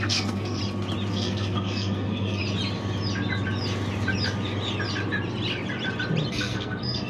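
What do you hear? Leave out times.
A brood of newly hatched chicks peeping.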